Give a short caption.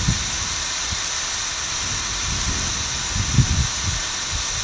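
Steady high hiss throughout, with soft low gusts of wind buffeting the microphone now and then.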